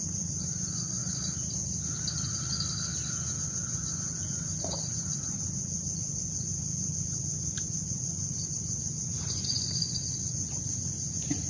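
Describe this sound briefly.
Steady, high-pitched chorus of insects buzzing without a break in mangrove woodland.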